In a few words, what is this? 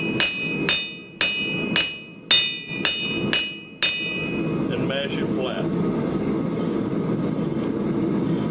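hammer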